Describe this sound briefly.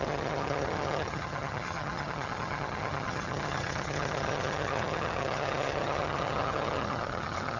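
Vintage tractor engines running steadily at low speed while pulling mounted ploughs, with a few short clicks.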